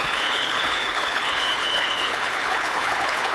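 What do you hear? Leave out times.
Steady applause from a crowd.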